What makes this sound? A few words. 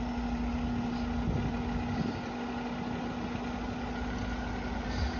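fire truck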